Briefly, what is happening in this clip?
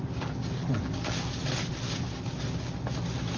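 A few short rustles and clicks of things being handled, over a steady low hum.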